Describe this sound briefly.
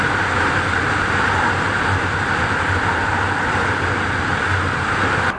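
Steady wind and road noise of a KTM RC 390 motorcycle riding at speed, with a low engine hum under the rush of air.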